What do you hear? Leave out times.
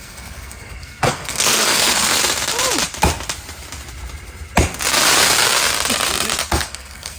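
A 25-shot consumer fireworks cake firing.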